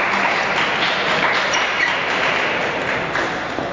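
Ping-pong balls clicking off paddles and tables across a busy table tennis hall, over a dense wash of hall noise that slowly fades.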